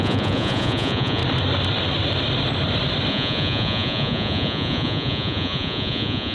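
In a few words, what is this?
freight train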